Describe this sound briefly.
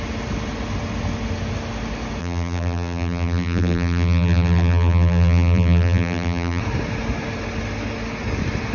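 Tilt-tray tow truck's engine running steadily amid city traffic noise.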